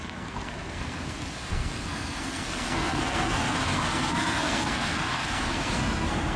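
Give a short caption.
Steady rain falling, with a car's tyres hissing past on the wet road.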